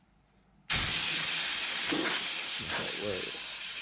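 Compressed-air blow gun blasting air over an engine's gear and shaft: a loud, steady hiss that starts suddenly about a second in and tapers slightly as it goes. The air compressor is switched off, so the gun is running on tank air alone.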